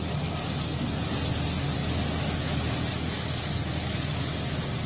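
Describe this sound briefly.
Asphalt paver and small tandem road roller at work, their engines running steadily: a loud, even machinery noise with a low hum underneath.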